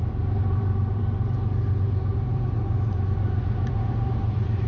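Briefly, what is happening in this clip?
A motor running steadily: a deep rumble with several steady tones held above it, unchanging throughout.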